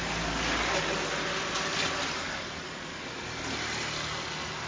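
Road traffic: a motor vehicle's engine rumble, strongest in the first second, over a steady hum of traffic.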